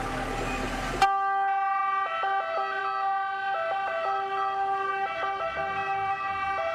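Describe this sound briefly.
A siren-like tone held on one steady pitch.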